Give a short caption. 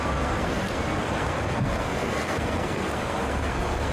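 Steady rushing of a creek flowing over rocks in a flood-scoured channel.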